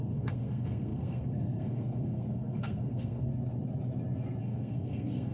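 Supermarket background noise: a steady low hum with a few faint clicks.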